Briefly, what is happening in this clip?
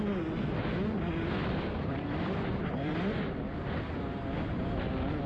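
Motocross bike engine ridden hard, its pitch rising and falling over and over as the throttle is opened and closed.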